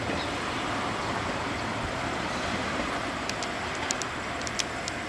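Chizu Express HOT3500 series diesel railcar moving slowly across station points, its diesel engine running steadily. A few light, sharp clicks come from the wheels over the pointwork about three and a half to four and a half seconds in.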